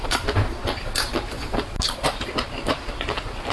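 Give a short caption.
Close-miked biting and chewing of homemade chocolate-coated banana bars studded with nut pieces.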